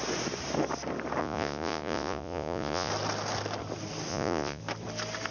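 Atlantic surf breaking against rocks, with spray spattering onto the body-worn camera and wind buffeting the microphone.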